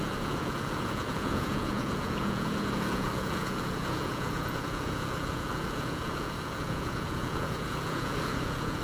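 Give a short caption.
Yamaha Vixion's single-cylinder four-stroke engine running at a steady riding speed, with wind rushing over the camera microphone.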